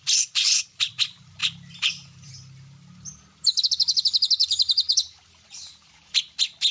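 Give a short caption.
Caged Indonesian songbirds singing from a mixed recording of cililin, cucak cungkok, kapas tembak and cucak jenggot songs.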